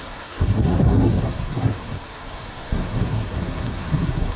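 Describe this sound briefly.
Wind buffeting the microphone in gusts.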